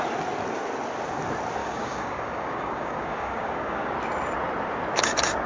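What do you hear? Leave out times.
Running noise of an SBB Re 460 electric locomotive and its double-deck coaches fading as the train moves away. After a cut comes a steady rumble from a distant train approaching, slowly growing.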